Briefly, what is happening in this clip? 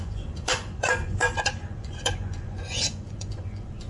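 Metal spoon clinking and scraping against a glass bowl while scooping thick yellow filling into a plastic piping bag.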